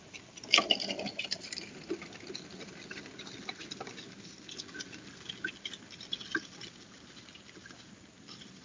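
AgriFab push lawn sweeper rolling across the lawn, heard through a security camera's microphone: faint, irregular clattering and crackling from its brushes and wheels, loudest about half a second in.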